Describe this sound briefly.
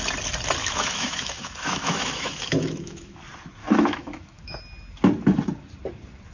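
Lumps of lump charcoal poured into a steel-barrel grill, rattling and clattering.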